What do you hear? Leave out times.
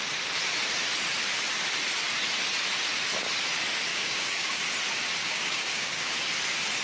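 A huge flock of black birds calling all at once, their chatter merged into a steady, even hiss with a few faint single calls standing out.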